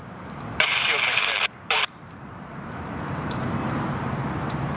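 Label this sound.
train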